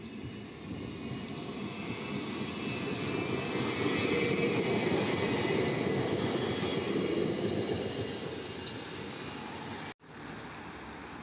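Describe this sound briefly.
Old high-floor Konstal 105N-family trams passing on street track. The first rumbles closer over the rails with a faint rising motor whine and fades away.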